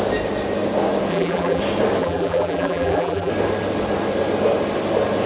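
Steady low hum and rumble of metro station background noise.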